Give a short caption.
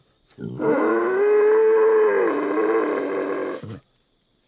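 Wild boar calling.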